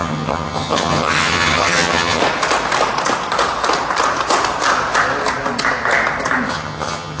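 A few people clapping, with two louder bangs about one and two seconds in; the clapping fades towards the end.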